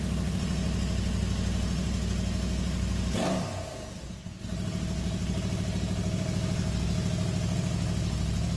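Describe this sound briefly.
2018 KTM 1290 Super Duke R's V-twin running through an Akrapovič shorty slip-on muffler.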